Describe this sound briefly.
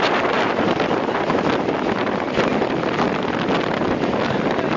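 Storm wind and heavy driving rain: a loud, steady rush, with gusts buffeting the microphone.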